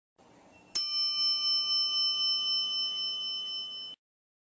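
A single bell ding: one sharp strike with a clear, ringing, multi-tone ring that fades slowly, then cuts off suddenly about three seconds later.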